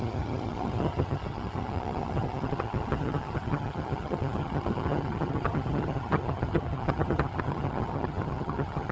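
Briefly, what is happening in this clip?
Wind buffeting the microphone over a steady low rumble.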